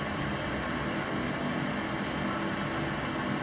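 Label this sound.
machine noise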